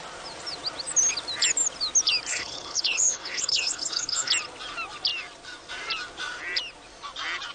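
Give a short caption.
Waterbirds calling in a composed wetland soundscape: a busy chorus of short, sharp calls, many in quick repeated runs.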